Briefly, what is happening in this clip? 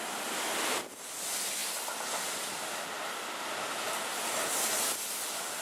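Keihan 3000 series electric multiple-unit train, set 3006, running past close by along the platform: a steady, loud noise of wheels on the rails.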